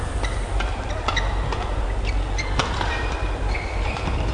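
Badminton doubles rally: sharp racket strikes on the shuttlecock at an irregular, quick pace, with short squeaks of players' shoes on the court floor in the second half.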